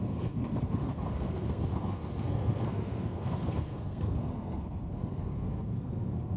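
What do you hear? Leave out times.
An axe chopping at lake ice.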